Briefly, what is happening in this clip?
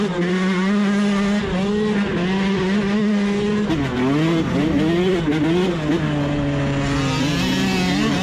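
Yamaha dirt bike engine being ridden hard, its pitch climbing and falling with the throttle and gear changes, with several short drops where the throttle is rolled off.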